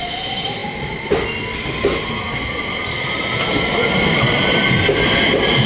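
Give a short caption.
JR West 227 series electric multiple unit pulling away from the platform. The traction motors give a whine that rises steadily in pitch as the train accelerates, over a growing rumble of wheels on rail.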